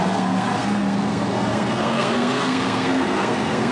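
Several BriSCA F1 stock cars' V8 engines running hard together in a race, a steady dense engine noise whose notes rise and fall as the cars accelerate and pass.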